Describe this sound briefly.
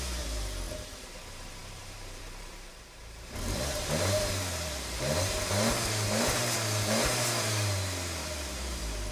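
SEAT Leon Cupra 280's turbocharged 2.0-litre four-cylinder TSI engine starting and running in the stationary car. It is revved repeatedly, the pitch rising and falling with each blip.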